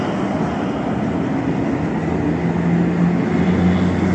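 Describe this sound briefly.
Road traffic.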